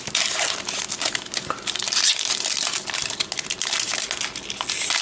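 Foil wrapper of a Yu-Gi-Oh! Speed Duel booster pack crinkling and tearing as it is pulled open by hand, a dense run of irregular crackles.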